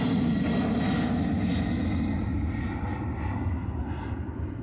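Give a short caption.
Jet engines of a Condor Boeing 767 airliner climbing out, a loud rumble with a faint high whine. The sound grows steadily quieter and duller as the aircraft draws away.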